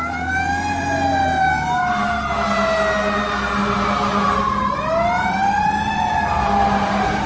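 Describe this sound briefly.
Fire engine running in the firehouse bay.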